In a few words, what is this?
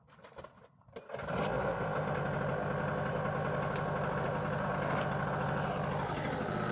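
generator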